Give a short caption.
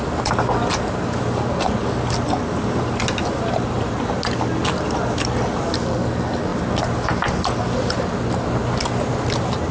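A person chewing grilled beef, with scattered short clicks and mouth smacks and the tap of chopsticks, over a faint steady low hum.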